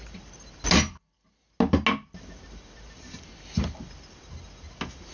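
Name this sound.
rotary tool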